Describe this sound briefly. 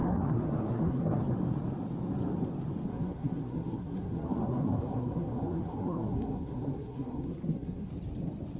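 Thunder over the steady hiss of rain.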